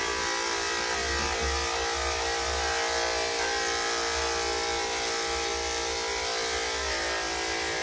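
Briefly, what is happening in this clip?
Corded electric dog clippers with a #10 blade running in a steady buzzing hum while shaving a Yorkshire Terrier's body coat.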